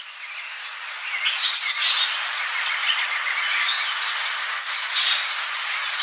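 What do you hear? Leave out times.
Nature ambience of small birds chirping over a steady high hiss.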